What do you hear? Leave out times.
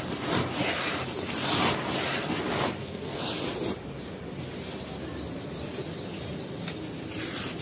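Dry, gritty handmade cement chunks crushed and crumbled between bare hands, crumbs and dust pouring onto a powdery pile.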